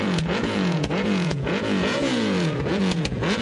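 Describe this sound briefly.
Superbike engine revved over and over while standing still, each blip rising and falling in pitch.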